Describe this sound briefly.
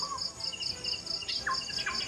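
Outdoor chorus of insects with a steady, pulsing high buzz, and birds calling in bursts of quick repeated chirps and short falling notes.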